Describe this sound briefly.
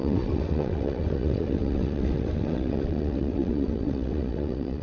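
Freight train cars rolling past on the rails: a steady rumble of steel wheels on track.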